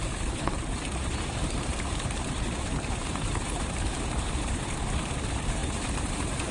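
Wind buffeting the microphone: a steady, deep rush of noise with no clear rhythm or pitch.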